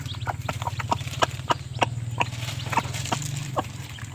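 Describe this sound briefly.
Hen pecking grain from a feed trough.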